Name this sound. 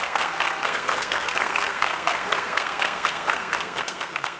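applause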